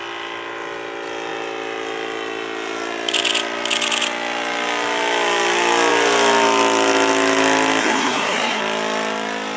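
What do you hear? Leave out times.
Saito FG-21 20 cc four-stroke petrol engine of a 1:6 scale radio-controlled Fieseler Storch model running in flight as the plane makes a pass.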